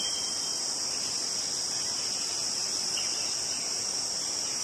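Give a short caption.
A steady, high-pitched chorus of crickets.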